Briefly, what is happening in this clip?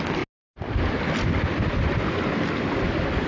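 Steady rush of a nearby stream, with faint snaps and rustles as leafy herb stems are pulled by hand.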